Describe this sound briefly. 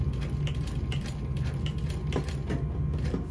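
Juki industrial sewing machine with a steady low hum, with scattered light clicks and knocks as the webbing strap is stitched and handled at the needle.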